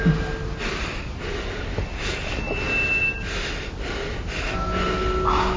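A man breathing hard in short, quick gasps, one or two breaths a second: the panicked breathing of someone in pain or terror as a knife is taken to his forearm.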